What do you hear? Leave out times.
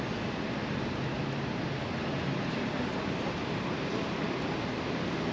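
Steady city traffic noise, an even rushing rumble with no distinct events.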